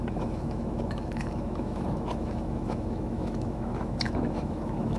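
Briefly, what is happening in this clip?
Close-miked chewing and mouth sounds of a person eating rice and fried fish by hand.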